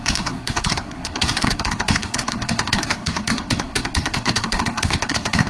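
Rapid, irregular keyboard typing clicks, several a second. Just before the end an acoustic guitar is strummed.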